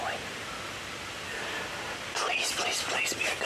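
A man whispering: a quick breathy run of hushed words in the second half.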